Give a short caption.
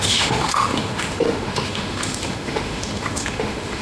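Close-up eating sounds.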